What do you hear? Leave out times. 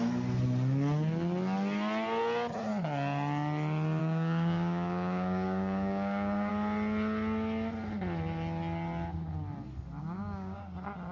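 Rally car launching from a hill-climb start at full throttle.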